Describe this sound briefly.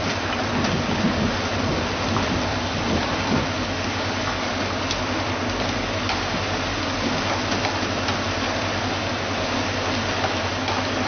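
Bean sprouts and minced chicken sizzling in a frying pan while being stir-fried and tossed with chopsticks: a steady frying hiss.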